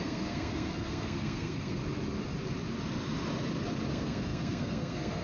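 Storm surf breaking and washing up a pebble beach, a steady roar of sea, with wind buffeting the microphone.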